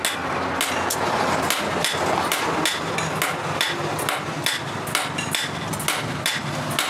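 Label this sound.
blacksmith hammer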